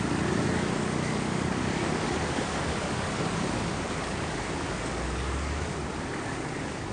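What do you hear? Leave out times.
Small sea waves washing over shoreline rocks: a steady rushing of surf.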